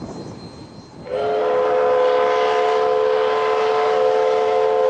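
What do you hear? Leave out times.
A train's multi-note chime horn sounding the grade-crossing signal: two long blasts, one short and one long. Before the blasts there is the steady rumble of the train running.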